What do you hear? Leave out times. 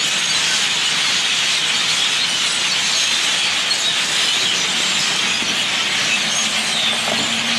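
A large flock of birds calling all at once in the treetops: a noisy, steady mass of overlapping high calls.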